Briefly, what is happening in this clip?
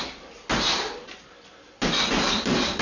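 Boxing-gloved punches landing on a hanging heavy bag in quick combinations of two to five sharp slaps.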